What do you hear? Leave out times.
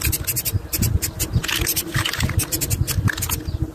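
Aerosol can of Rust-Oleum 2X plastic spray paint spraying in a series of short bursts, with gaps between them.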